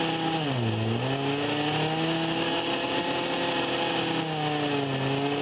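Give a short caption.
Webra 61 two-stroke glow engine driving a RamTec ducted fan, running hard with a high-pitched scream.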